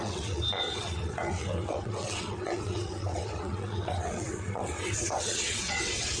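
A spoon stirring boiled eggs through thick masala in a metal pan, with short, irregular scrapes and taps against the pan.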